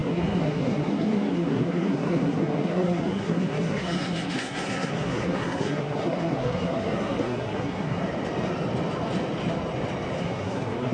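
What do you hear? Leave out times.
Container wagons of a long intermodal freight train rolling past at speed: a steady loud rumble of wheels on rail with rhythmic clatter as the bogies cross rail joints.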